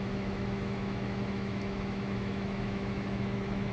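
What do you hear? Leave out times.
Panasonic inverter microwave oven running.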